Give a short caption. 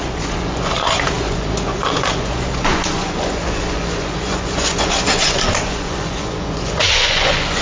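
Knife filleting a tautog on a wooden cutting board: irregular crackling and scraping strokes as the blade cuts along the backbone and over the ribs.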